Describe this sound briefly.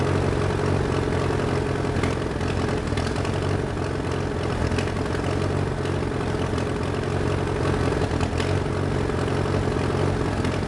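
Allis-Chalmers D14 tractor's four-cylinder engine idling steadily while still cold.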